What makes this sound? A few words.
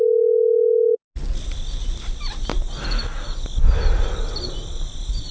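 telephone tone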